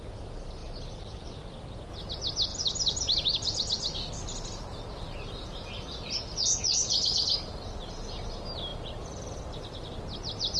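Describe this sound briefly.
A songbird singing outdoors.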